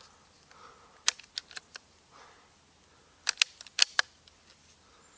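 Sharp mechanical clicks from a scoped air rifle as it is handled and worked at the shoulder: a single loud click about a second in, followed by a few fainter ones, then a quick run of four or five louder clicks about three and a half seconds in.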